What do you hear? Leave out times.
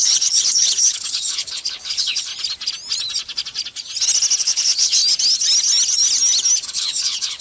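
Bird-lure recording of many small birds chirping together, mixed with the chattering of fighting Eurasian tree sparrows.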